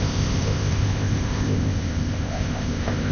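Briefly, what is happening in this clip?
ATV engine running as the quad is ridden. The engine pitch rises and falls several times as the throttle is opened and eased off.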